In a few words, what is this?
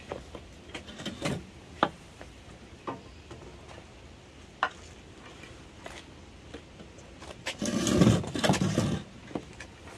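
plastic bag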